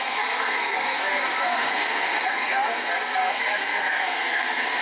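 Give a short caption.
Receiver audio from an RCI-2980WX transceiver on 27 MHz skip: steady band static with a weak, garbled voice of a distant station coming through under the noise.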